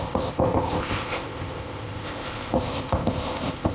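Stylus tapping and scraping on the surface of an interactive whiteboard as a hand writes: a few quick taps, a pause of about two seconds, then a second run of taps near the end.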